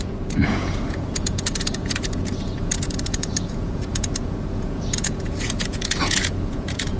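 Metal handcuffs being unlocked and worked open: several short runs of quick ratcheting clicks, with a few single clicks between them.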